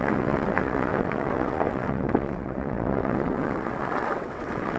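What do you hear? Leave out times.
Skiing downhill: ski edges scraping and carving on groomed snow, with wind on the helmet-mounted microphone.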